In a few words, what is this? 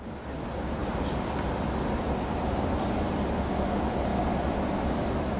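cricket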